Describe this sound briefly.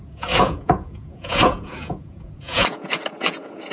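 Kitchen knife chopping green onion on a wooden cutting board: a string of sharp knocks at uneven spacing, some in quick runs of three or four.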